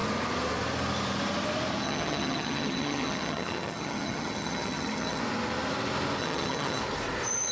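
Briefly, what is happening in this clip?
Labrie automated side-loader on a 2018 Peterbilt 320 recycling truck at work: the truck's engine running while the hydraulic arm lifts a recycling cart, dumps it into the hopper and sets it back down.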